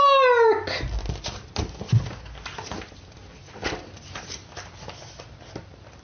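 A woman's voice calls out "shark!" with a falling pitch, then faint paper rustles and a few soft clicks as the pages of a picture book are handled and turned.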